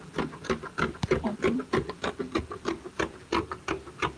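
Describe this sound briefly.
Scissors snipping through satin fabric.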